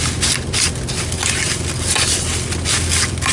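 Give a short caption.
Metal fork scraping and clinking irregularly against a stainless steel tray as mashed sweet potato and sugar are stirred together.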